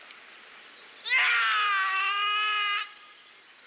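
One long, drawn-out kiai shout from a Jikishinkage-ryu sword practitioner during the Hojo kata. It starts a little over a second in with a quick rise in pitch, then is held for nearly two seconds before stopping.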